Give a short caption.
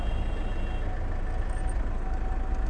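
Toyota Innova engine idling steadily, a constant low rumble.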